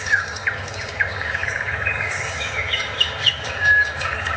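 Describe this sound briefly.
A dense chorus of small songbirds chirping and calling, full of quick downward-sweeping notes, over a steady low background hiss.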